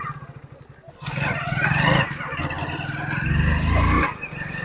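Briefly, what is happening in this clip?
Hero Splendor Plus's single-cylinder engine running as the motorcycle rides toward the listener on a test ride.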